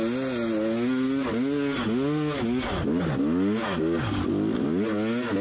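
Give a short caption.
KTM 300 XC TPI single-cylinder two-stroke dirt bike engine being ridden.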